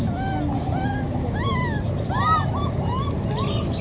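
Baby monkey crying over and over: short high cries that rise and fall in pitch, about two a second, over a steady low background rumble.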